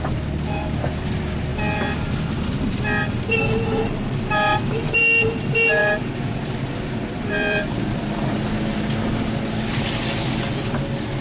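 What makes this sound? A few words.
car horn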